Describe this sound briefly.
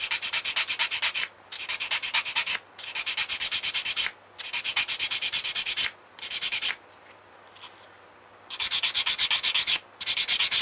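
Sanding stick rubbed quickly back and forth along the edge of a plastic model-kit torpedo half, smoothing off the nubs left by the sprue gates. The strokes come in about ten short scratchy bursts.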